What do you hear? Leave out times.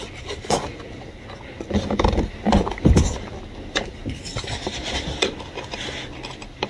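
Flathead screwdriver working the plastic release tabs of a Dometic 310 toilet's flush valve assembly: faint, scattered plastic clicks and short scrapes as the valve body is pried and rocked loose.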